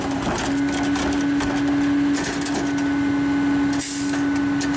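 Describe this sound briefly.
Hino/New Way mini rear-load garbage truck working its hydraulics: a steady high drone from the engine and packer pump while a cart is tipped into the hopper and the load is compacted, with much crackling and crunching of trash being crushed.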